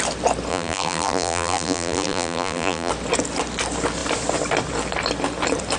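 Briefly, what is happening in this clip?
Close-miked biting and chewing of a crispy seasoned fried chicken drumstick: many sharp crunches of the coating.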